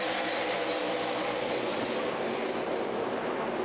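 A pack of NASCAR Truck Series race trucks at racing speed, their V8 engines blending into one loud, steady drone.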